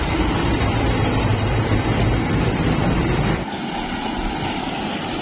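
Kartar 4000 combine harvester's engine running with a loud, steady low rumble as the machine passes close overhead. About three and a half seconds in the rumble drops away abruptly, leaving a quieter, more distant engine sound with wind noise on the microphone.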